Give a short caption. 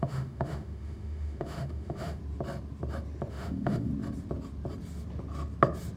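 Pencil shading on paper: faint, irregular scratchy strokes of graphite.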